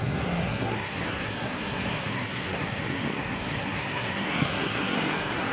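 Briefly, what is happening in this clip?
Ocean surf breaking on a sandy beach: a steady rushing wash that swells louder each time a wave crashes, several times over. Wind rumbles on the microphone underneath.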